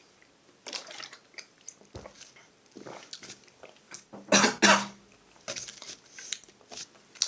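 A person drinking juice straight from a carton: gulping and breathing sounds, a dull thud a little over one and a half seconds in as the carton is set down, then two loud coughs about halfway through.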